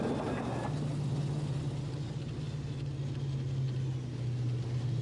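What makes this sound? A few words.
tank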